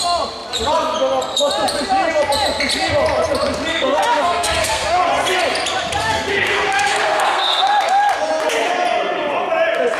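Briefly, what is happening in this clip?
A basketball being bounced on a wooden gym floor during live play, with the indistinct voices of players and spectators throughout, in a reverberant hall.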